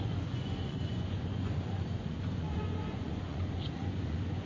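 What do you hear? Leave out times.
Steady low rumble of city street noise.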